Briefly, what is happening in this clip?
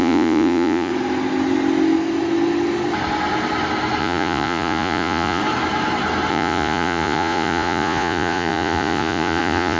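Kubota compact track loader's diesel engine running under load with its hydraulic Vail X Series brush cutter spinning, mowing down standing corn.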